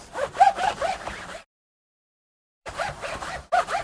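A cloth wiping back and forth over the plastic base of a laptop, a quick run of rasping strokes, broken by about a second of dead silence in the middle before the strokes resume near the end.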